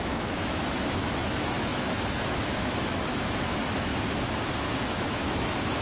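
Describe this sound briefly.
Steady rushing roar of a large river waterfall: broad falls of white water pouring over rock ledges into the river, an even, unbroken noise.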